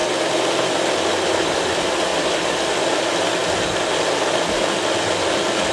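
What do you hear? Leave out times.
Electric blender running, pureeing frozen peas, mint leaves, butter and stock into a smooth green sauce.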